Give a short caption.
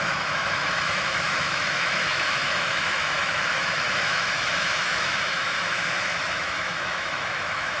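Boeing 737-800's CFM56-7B turbofan engines on a jet rolling out on the runway after landing.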